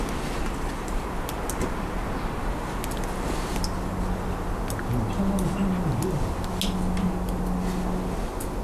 st cuthbert's cave ... an overhanging outcrop of sandstone rock ... supposedly st cuthbert's body was brought here by the monks of Lindisfarne ... set my mics up to record the soundscape and dripping water ... a group of walkers immediately appeared ... they do a good job of describing the cave and its graffiti ... lavalier mics clipped to bag ...